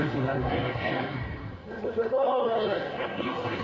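Indistinct voices echoing in a school gymnasium, with a basketball bouncing on the hardwood floor.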